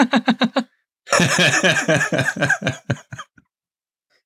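Laughter: a short run of quick rhythmic 'ha-ha' pulses, then after a brief gap a longer, fuller burst of laughing that thins out and stops a little past three seconds in.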